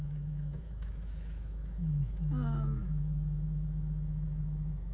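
Car cabin while driving: a steady low engine hum and road rumble, the hum dipping in pitch now and then. A short wordless voice sound comes about two and a half seconds in.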